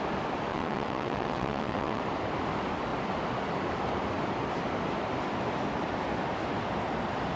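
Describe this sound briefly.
Steady rush of a trout stream pouring over a low weir and running past close by, an even, unbroken wash of water.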